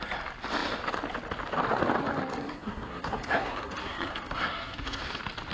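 Mountain bike rolling fast down a forest trail: knobby tyres crunching over dry leaf litter and loose stones, with a dense run of small clicks and rattles from the bike over the bumps.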